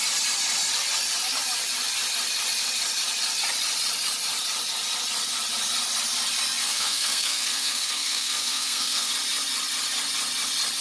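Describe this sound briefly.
Wood-Mizer LT15 band sawmill running, its band blade sawing lengthwise through a squared log: a steady, loud, high-pitched sawing noise over a low motor hum.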